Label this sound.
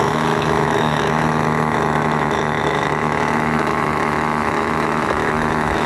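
model airplane engine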